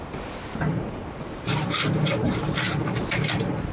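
Scratchy rubbing and rustling picked up by an over-amplified computer microphone on a voice call, in a handful of short noisy bursts in the second half. The input gain is set far too high, which the participants put down to Windows microphone amplification.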